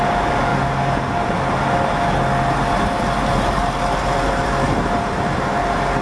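Arriva Trains Wales Class 175 diesel multiple unit's underfloor Cummins diesel engines idling: a steady drone with a constant higher whine over it.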